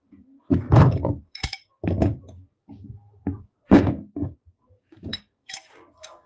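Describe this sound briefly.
Pipe wrench tightening a threaded fitting on a plastic water tank: a string of irregular thunks and knocks as the wrench grips, turns and is repositioned against the plastic, with short pauses between.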